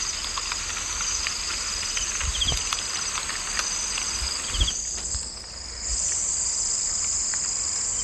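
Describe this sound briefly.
Insects chirring in a steady, continuous high-pitched drone.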